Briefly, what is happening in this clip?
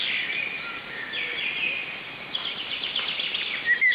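Songbirds singing in the woodland around the nest.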